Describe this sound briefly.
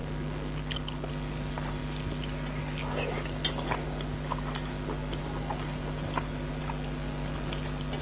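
Close-up eating sounds: chewing a mouthful of rice with soft ash gourd curry (chal kumror ghonto), with wet mouth clicks and fingers mixing food on a metal plate, heard as scattered soft clicks over a steady low hum.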